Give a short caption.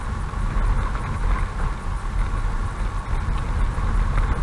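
Car driving slowly on a rough dirt road, heard from inside the cabin: a steady low rumble of engine and tyres with a few faint knocks.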